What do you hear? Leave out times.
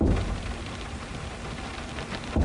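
Steady background hiss, broken by three bouts of heavy knocking, several blows each.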